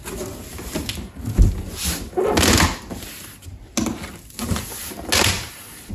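Flaps of a large cardboard shipping box being pulled open and folded back: cardboard scraping and rustling, with a few sharp thumps and knocks as the flaps swing and hit.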